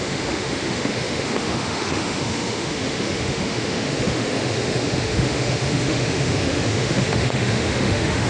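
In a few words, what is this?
waterfall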